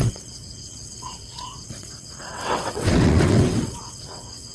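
Steady chirring of night insects, with a short, soft rushing noise about three seconds in.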